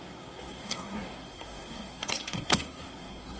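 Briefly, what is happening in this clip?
Hard plastic parts of a replica M50 gas mask being handled, with its filter canister worked on and off the side port: scattered sharp clicks and knocks.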